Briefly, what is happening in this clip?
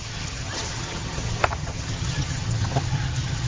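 Sausages sizzling in a wire grill basket over hot charcoal, a steady hiss with a few sharp crackles as fat drips onto the coals.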